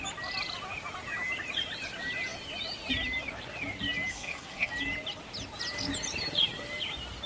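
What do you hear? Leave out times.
Several birds chirping and singing.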